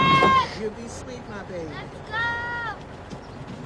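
Film soundtrack with two long, high-pitched held calls from a voice, one at the start and one about two and a half seconds in, and quieter talk between them.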